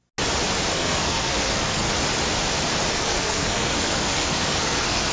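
Analog television static: a loud, even hiss of a channel with no signal, cutting in abruptly about half a second in.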